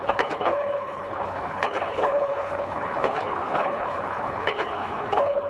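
Several diesel pile hammers on crawler piling rigs driving piles, about nine sharp blows at uneven intervals, each followed by a short metallic ring, over a steady low rumble of machinery.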